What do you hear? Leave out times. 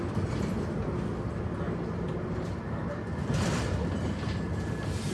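Transit bus interior on the move.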